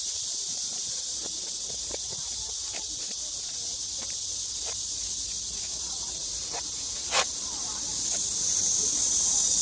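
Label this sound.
insects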